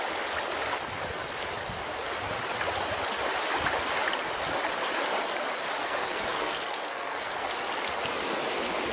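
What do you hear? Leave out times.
River water rushing over rocks and shallow riffles, a steady dense wash.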